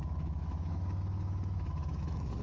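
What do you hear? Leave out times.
Harley-Davidson Road Glide's V-twin engine running as the motorcycle is ridden, a steady low exhaust note with road and wind noise over it.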